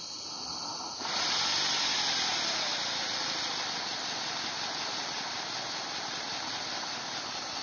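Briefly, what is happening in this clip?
Gauge 3 live steam model of a Stanier 8F locomotive raising steam: a steady hiss.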